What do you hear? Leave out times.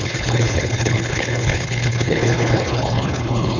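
Brazing torch flame hissing steadily while it heats the copper joint on a refrigeration filter drier.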